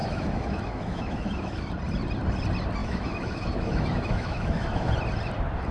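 Wind buffeting the camera microphone: a steady, fluttering low rumble.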